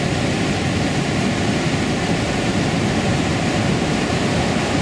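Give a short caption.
Alcantara River white water rushing through a narrow basalt gorge: a loud, steady rush that shifts slightly in level a few times.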